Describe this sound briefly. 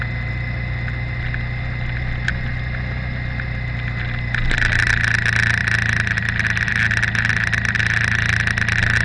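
Motorcycle engine running as the bike rides along, heard from an onboard camera.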